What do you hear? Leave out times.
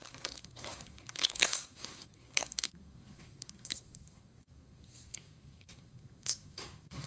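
Thick sleigh slime with jelly cube sponges mixed through it, stretched, folded and squished by hand, giving irregular sticky crackles and small pops.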